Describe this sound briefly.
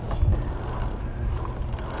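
Bicycle freewheel ratcheting and chain running as an e-bike's pedal crank is turned backward by hand, the chain drawn through a cleaning rag.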